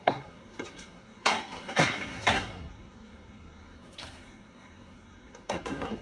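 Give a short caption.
Kitchen clatter: a plastic grater, a plastic basin and an aluminium pot knocking and scraping against each other and the worktop while tomatoes are grated and the purée is tipped into the pot.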